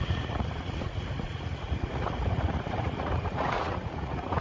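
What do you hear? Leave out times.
Honda Tiger's single-cylinder four-stroke engine running steadily under way.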